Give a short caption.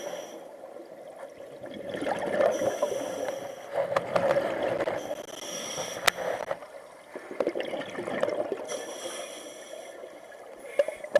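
Scuba diver breathing through a regulator underwater.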